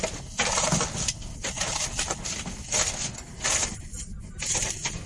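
Hand tools scraping and digging into gravelly sand in uneven strokes, with one sharp knock about two seconds in.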